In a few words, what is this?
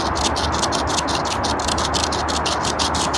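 hand saw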